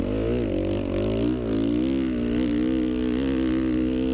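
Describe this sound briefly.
Motocross dirt bike engine revving hard, its pitch rising and falling over and over as the throttle is worked around the track, heard from the rider's helmet.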